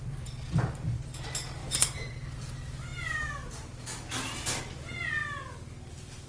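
A shelter cat meows twice, each meow falling in pitch, about three and five seconds in, over a steady low hum. A few sharp clicks or knocks come about a half and one and a half seconds in and are the loudest sounds.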